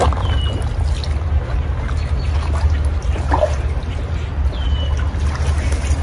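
Shallow stream water running steadily, with a few splashes as a hooked trout thrashes at the surface and is scooped into a landing net.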